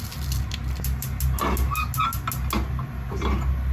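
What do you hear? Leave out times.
Water poured into a small metal pan.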